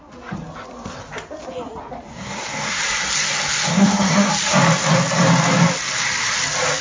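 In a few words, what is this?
water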